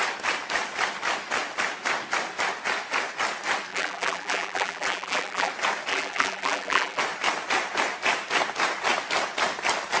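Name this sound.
audience clapping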